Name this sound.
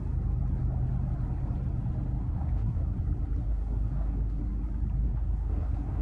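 ferry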